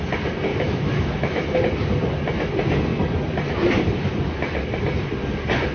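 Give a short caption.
Freight train of SSR hopper wagons passing close by, a steady rumble of wheels on rails. Brief high-pitched wheel squeaks come now and then.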